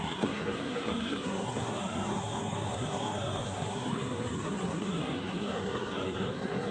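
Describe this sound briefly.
Handheld butane gas torch burning steadily as its flame is played over meat on a bone to singe it: a continuous hiss whose tone sweeps up and down as the flame moves across the meat.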